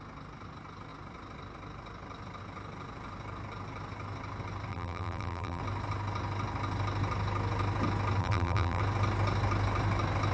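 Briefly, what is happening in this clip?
Brand-new Scania K410iB bus's rear-mounted 13-litre inline-six diesel idling steadily, growing gradually louder.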